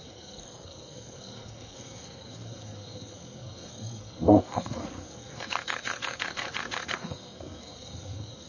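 Crickets chirring steadily at night. About four and a half seconds in, a lion gives one short, loud growl: a male snapping at cubs that pester him to play. It is followed by a rapid run of about ten short, higher-pitched calls.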